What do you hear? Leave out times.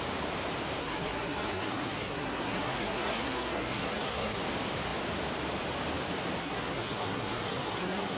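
Pacific Ocean surf breaking and washing, a steady, even rush of water noise.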